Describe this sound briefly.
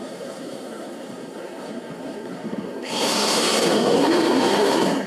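Electric fan of a Black Diamond JetForce avalanche airbag running with a steady hum.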